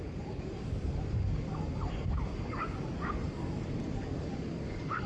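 Short, high, squeaky animal chirps come in a loose scatter in the middle and a quick cluster near the end. They sit over a steady low rumble, with two dull thumps in the first half.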